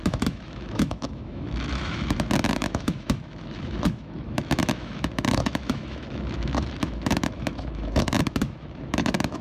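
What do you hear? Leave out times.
Aerial fireworks display: shells bursting in rapid succession with booms over a continuous low rumble.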